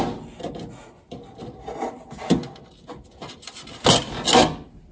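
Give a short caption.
Needle-nose pliers squeezing the plastic PCB support clips to release a relay board from a sheet-metal oven panel: scraping and rubbing broken by sharp clicks and knocks.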